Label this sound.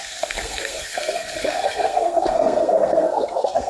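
water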